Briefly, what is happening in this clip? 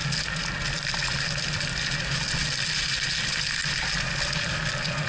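Electric mountain bike being ridden over a rough trail: tyres crunching over dirt and gravel.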